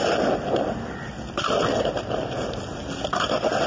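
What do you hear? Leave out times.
Dry charcoal powder and chunks crunching and rustling as a hand digs into them and crumbles them, coming in uneven bursts.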